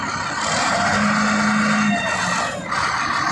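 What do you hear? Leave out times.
XCMG wheel loader's diesel engine running as the machine works its bucket at a dirt pile.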